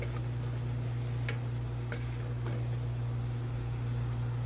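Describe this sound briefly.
Wooden spatula stirring raw mutton, onions and spices in an aluminium pressure cooker, with irregular scrapes and knocks against the pot, over a steady low hum.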